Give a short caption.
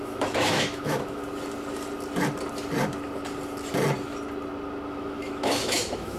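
Steady machine hum with a held tone, over which an insulation blowing hose knocks and scrapes against wooden siding as it is worked into holes drilled in the wall.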